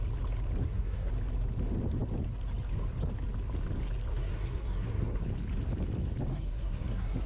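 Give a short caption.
A fishing boat's engine running steadily with wind on the microphone, under scattered small knocks and wet handling sounds of a knife and gloved hands working a tuna on a wooden cutting board.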